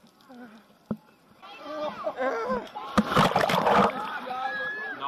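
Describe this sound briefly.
Voices calling out over rushing and splashing water.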